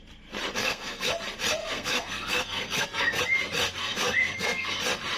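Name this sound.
hand saw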